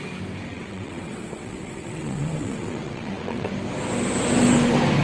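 A motor vehicle engine running steadily, growing louder about two-thirds of the way in.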